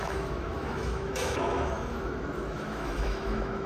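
A light click as an elevator hall call button is pressed, then a sharper knock about one and a half seconds in, over a faint steady hum.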